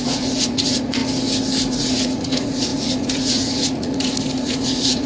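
Cotton pad wetted with micellar water wiped over the skin of the face: faint, irregular soft rubbing and scratching, over a steady low hum.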